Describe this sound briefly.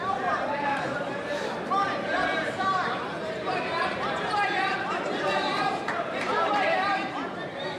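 Spectators' voices talking and calling out over one another, echoing in a large gymnasium.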